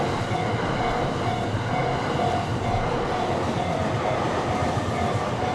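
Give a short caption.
Japanese level-crossing warning bell ringing in a fast, even repeating ding.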